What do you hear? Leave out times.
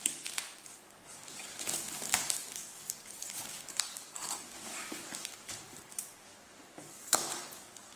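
A cardboard shipping parcel being cut and torn open by hand: irregular scraping, tearing and crinkling of cardboard, packing tape and bubble wrap.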